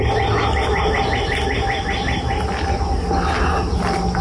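A faint, rapid run of about a dozen short chirps, some seven a second, from a small animal; it stops about two seconds in, leaving a low steady hum.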